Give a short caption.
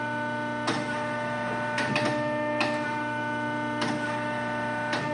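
150-ton Pacific hydraulic press running.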